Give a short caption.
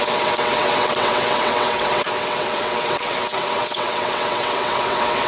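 Scattered metal clicks and clinks of locking pliers (vise grip) gripping and working a hose clamp on an engine hose, over a steady background hum.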